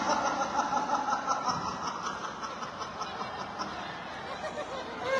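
Audience laughing with some crowd chatter, a rapid pulsing laughter.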